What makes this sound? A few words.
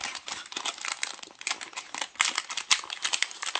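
plastic bag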